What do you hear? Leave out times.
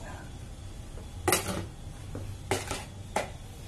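Scattered sharp taps and knocks as nut-grass tubers are cut with a small knife on a board and a plastic bowl is handled.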